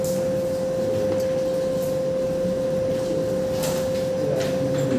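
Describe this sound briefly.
CNC machine humming steadily on one tone.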